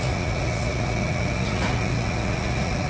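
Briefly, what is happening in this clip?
Steady machine hum of commercial front-loading washing machines running in a laundromat, with a few faint clicks and ticks over it.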